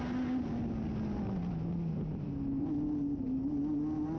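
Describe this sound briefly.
Onboard sound of a National Hotrod race car's engine at racing speed.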